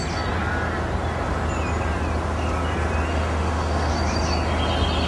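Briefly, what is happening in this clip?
Small birds chirping and singing, many short calls and trills, over a steady background hiss.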